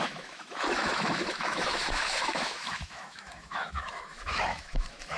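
A dog splashing through shallow creek water, then a few faint high whines a few seconds in, with a single sharp knock near the end.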